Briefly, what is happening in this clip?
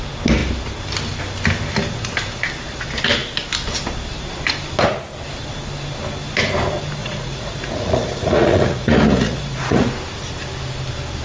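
Irregular sharp clicks and knocks of a Bushmaster Carbon 15 rifle being reassembled by hand, its polymer upper and lower receivers and other parts clacking together as they are fitted.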